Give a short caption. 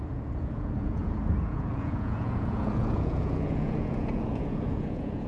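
Wind rushing over a GoPro microphone on a moving mountain bike, with tyre noise on asphalt.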